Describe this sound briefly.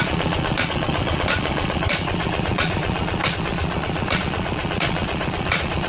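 The engine of a water-well drilling rig running steadily.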